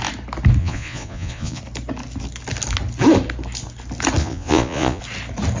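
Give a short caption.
A zippered hard-shell nail-kit case being handled and unzipped.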